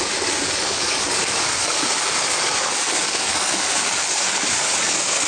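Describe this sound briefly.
Water gushing steadily into a fish pond from an inlet at its rocky edge, a continuous rushing splash.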